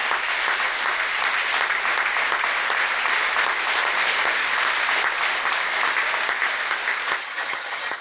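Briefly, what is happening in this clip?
Theatre audience applauding at the curtain call.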